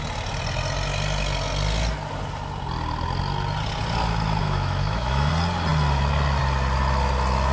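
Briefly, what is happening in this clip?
Diesel engines of two farm tractors working under load as their front dozer blades push against a tree and a mound of earth.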